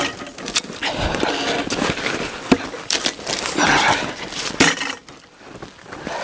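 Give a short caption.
Footsteps crunching in snow and the rustle of people handling gear, broken by several sharp knocks and clicks.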